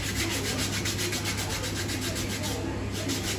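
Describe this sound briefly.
Loud, steady scratchy rubbing noise, like something rubbing directly over the microphone, with faint voices underneath.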